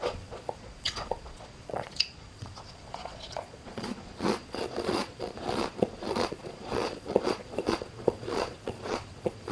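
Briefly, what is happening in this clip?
A person chewing and crunching food close to the microphone.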